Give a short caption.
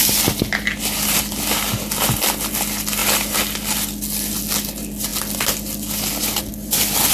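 Plastic packaging crinkling and rustling as it is handled and pulled open.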